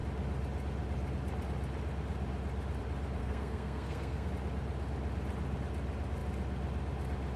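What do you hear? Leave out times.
Isuzu Cubic bus's V8 diesel engine heard from inside the moving bus.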